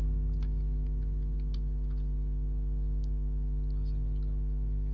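Steady electrical mains hum with a handful of short, faint clicks scattered through it.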